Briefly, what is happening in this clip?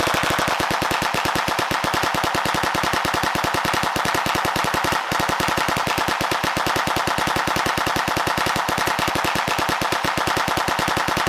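Tippmann Ordnance hand-cranked, belt-fed .22 LR Gatling gun firing a long, unbroken string of rapid shots.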